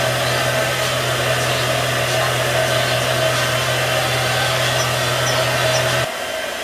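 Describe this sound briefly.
Hair dryer with a diffuser attachment running steadily while drying curly hair.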